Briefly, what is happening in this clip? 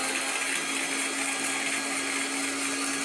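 Electric mixer grinder grinding cashews in its steel jar.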